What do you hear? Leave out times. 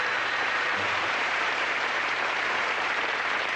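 Studio audience applauding, dense and steady.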